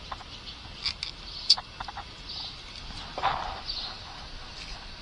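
Small sharp clicks and taps of metal multimeter probe tips and fingers handling a bare circuit board, a few in a cluster with one louder click, then a short rustle.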